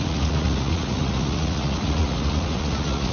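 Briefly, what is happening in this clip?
Steady rain falling: an even, unbroken hiss with a low rumble underneath.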